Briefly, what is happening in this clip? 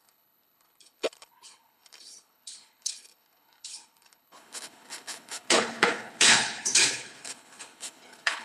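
Aluminium colander and cooked sweet potato leaves on a plastic cutting board: a run of light taps as the leaves are shaken out.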